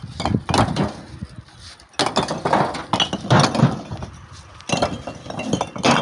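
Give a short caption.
Fired bricks clinking and clattering against each other in irregular bursts of sharp knocks, as a tractor trolley is loaded with bricks.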